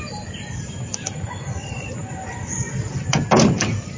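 Freshly caught tilapia dropped into the bottom of a boat, landing with three sharp thuds in quick succession about three and a half seconds in, the middle one the loudest. Faint birds chirp in the background.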